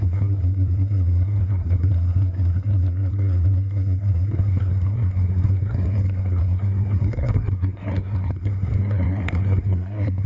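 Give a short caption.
Loud, steady low rumble picked up by a seat-post-mounted GoPro Hero 2 as the bicycle rides along wet city streets: road vibration and wind on the camera housing.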